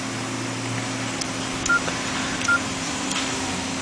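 Nokia N95 8GB keypad tones: two short beeps about a second apart near the middle as its keys are pressed, over a faint steady hum.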